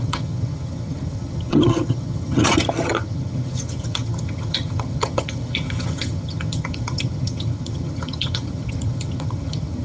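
A plastic lotion bottle snaps with a sharp click about one and a half seconds in, then lotion squirts out with a squish. After that come faint squishing and light taps as the lotion is rubbed between the hands.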